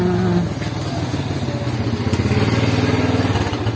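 Motorcycle engine running steadily at low revs, with an even pulsing beat.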